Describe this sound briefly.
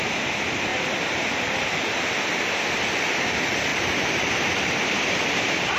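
Ocean surf breaking on a beach: a steady, even hiss of waves with no break.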